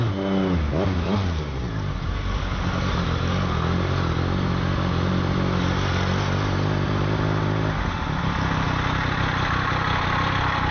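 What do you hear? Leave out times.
Motorcycle engine running at low speed in traffic.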